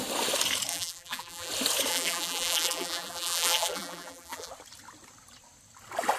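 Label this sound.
water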